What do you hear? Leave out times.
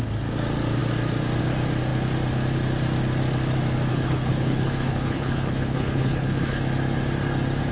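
ATV engine running steadily at riding speed, heard from on board, with wind and tyre noise on the dirt road.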